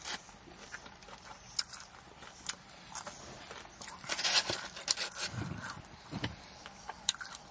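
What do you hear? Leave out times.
Close-miked mouth sounds of a piece of fried chicken being bitten and chewed.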